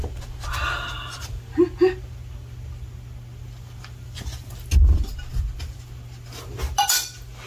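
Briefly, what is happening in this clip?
Scattered knocks and clatter of plates and cutlery during a meal.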